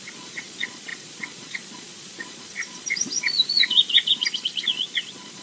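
Osprey chick's faint begging peeps from under the brooding adult, short and even at about three a second. About three seconds in, a louder run of high chirps and a falling, warbling whistle lasts about two seconds.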